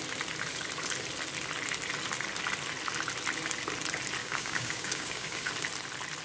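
Chicken wings frying in hot oil: a steady sizzle with a dense run of small pops and crackles.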